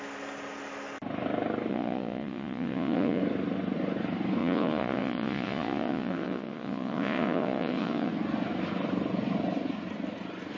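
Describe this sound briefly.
A helicopter flying past.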